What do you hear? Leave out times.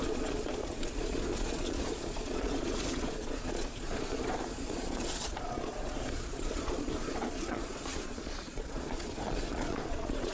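Electric mountain bike, fitted with a Vittoria Mazza front tyre, ridden down a trail: tyres rolling over dirt and rock as a steady loud rush of noise, with frequent knocks and rattles from the bike over the bumps.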